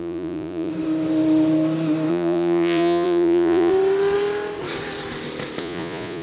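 McLaren Solus GT's Judd-derived 5.2-litre naturally aspirated V10 accelerating past at high revs. The engine note climbs steadily and grows louder, then drops in pitch and fades about four and a half seconds in.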